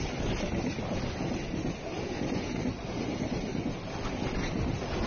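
Passenger coaches of a train rolling past close by, their wheels rumbling on the rails with irregular clacks.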